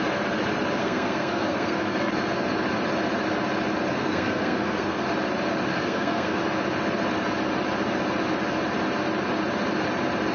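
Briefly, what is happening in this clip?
Boat engine running steadily, heard from on board.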